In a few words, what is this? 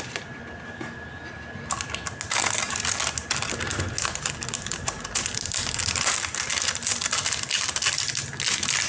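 plastic bag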